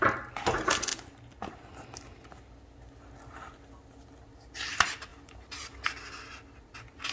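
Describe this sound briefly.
Pages of a spiral-bound paper planner being turned one after another: short, irregular rustles and flaps of paper.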